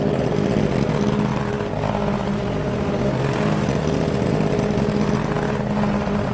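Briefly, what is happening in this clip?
Walk-behind petrol lawn mower engine running steadily while cutting wet grass.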